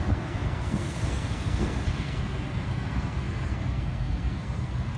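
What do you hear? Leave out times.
City street traffic.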